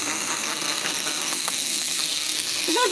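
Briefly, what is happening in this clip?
Small plastic wind-up toys, among them a clockwork caterpillar, running across a table, their clockwork mechanisms whirring and rattling steadily.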